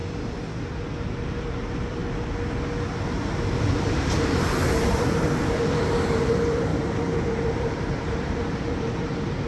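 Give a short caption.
Electric DB regional train of red double-deck coaches running along a station platform.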